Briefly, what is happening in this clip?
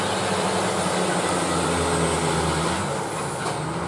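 Diesel engine of a Hino 500 dump truck loaded with rock, labouring up a steep grade and growing louder as it nears.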